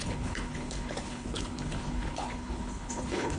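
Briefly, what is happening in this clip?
A large dog chewing and biting chunks of vegetables from a plate, with irregular crunchy clicks.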